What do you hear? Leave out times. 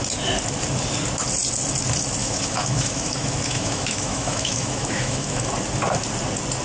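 Flying fish frying in oil in a pan, a steady sizzle with scattered pops and crackles as it fries until crisp. A metal spatula turns the fish now and then, with a few sharper knocks against the pan.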